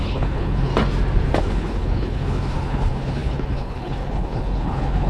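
Semi-truck diesel engine idling with a steady low hum, with two short clicks about half a second in, half a second apart.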